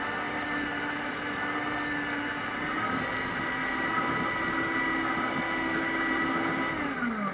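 Electric CD shredder running, its motor humming steadily under the rattle of shredded pieces. About three-quarters of the way through, the motor is switched off and winds down with a falling pitch, followed by a few sharp knocks.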